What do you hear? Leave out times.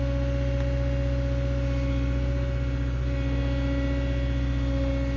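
Caterpillar 317 hydraulic excavator's diesel engine running steadily as the machine works slowly.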